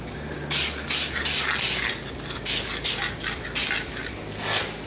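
Aerosol spray paint can being shaken, its mixing ball rattling in quick, uneven strokes.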